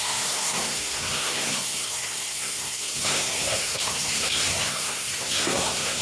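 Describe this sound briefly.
Handheld shower spraying water onto a person's head and shoulders: a steady rush of running water, swelling a little now and then.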